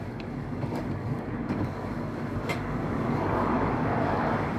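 Canon G3420 inkjet printer at work: a few light clicks, then from about halfway the print mechanism whirs more loudly, as the printer runs its nozzle check print.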